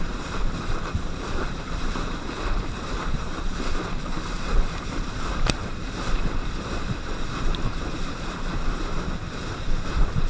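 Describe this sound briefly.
Wind buffeting the camera microphone and water rushing under a kneeboard towed at speed across a boat's wake, with a heavy gusty rumble throughout.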